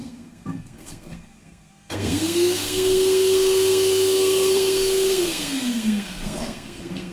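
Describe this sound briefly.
A few light knocks and clinks of hands on metal.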